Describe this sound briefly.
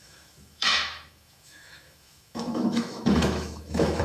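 Kärcher HD 5/15 C pressure washer's plastic front cover being prised loose with a flat screwdriver and lifted off.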